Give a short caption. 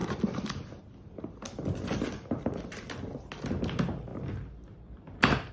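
Cardboard box rustling and scraping as a hand rummages inside it, a series of irregular crinkles and small clicks.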